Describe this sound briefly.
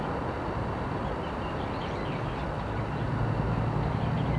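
Open-air ambience: a steady rushing background with a low hum, and a few short, faint bird chirps scattered through it.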